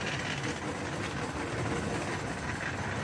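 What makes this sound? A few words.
miniature train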